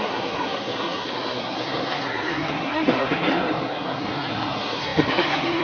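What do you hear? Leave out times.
Steady vehicle noise.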